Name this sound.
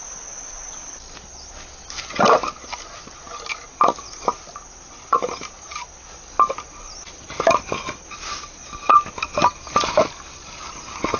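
logs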